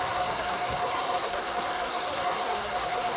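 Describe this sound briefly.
Film projector running.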